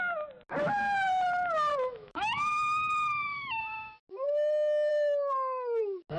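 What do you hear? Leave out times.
Wolves howling: about five long howls one after another, most sliding down or arching in pitch, each cut off abruptly before the next begins.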